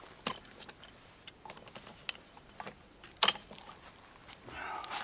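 A few scattered light clicks and knocks, like objects being handled, the sharpest nearly three and a half seconds in. A short soft rustle follows near the end.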